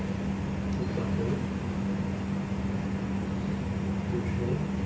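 A steady low hum with one strong constant tone, over continuous background noise.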